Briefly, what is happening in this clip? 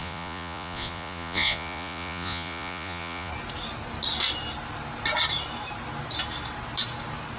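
A metal fork scraping and clinking against a ceramic bowl and plate as noodle salad is scraped out: about a dozen irregular clinks.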